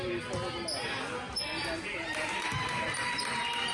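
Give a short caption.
A basketball bouncing on a gym's hardwood floor, with players and spectators talking and calling out, echoing in a large hall.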